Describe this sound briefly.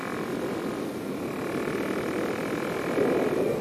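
Kawasaki KLX 300 dirt bike's single-cylinder four-stroke engine running through a new Delkevic carbon slip-on exhaust while riding, its pitch rising and falling as it accelerates and shifts several times.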